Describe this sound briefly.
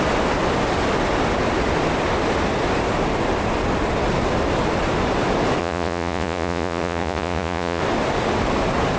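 Rough ocean surf breaking and washing around the wooden pilings of a pier: a steady, dense rush of waves with no single crash standing out.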